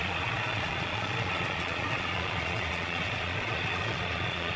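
Model railroad trains running on a layout: a steady low engine-like hum with an even hiss over it.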